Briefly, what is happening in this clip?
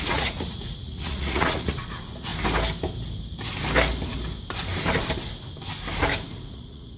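Paper pages of a paperback book being turned by hand one after another, each turn a soft papery rustle and flap.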